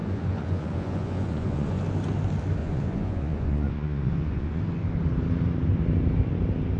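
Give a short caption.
Heavy diesel construction machinery running.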